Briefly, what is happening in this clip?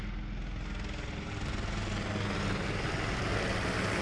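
Two helicopters passing low overhead with a steady rotor chop.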